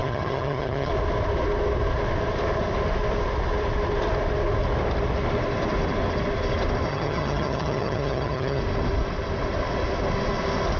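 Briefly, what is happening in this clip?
Super73 S2 electric motorbike under way: the electric motor's steady whine over heavy wind rumble on the microphone.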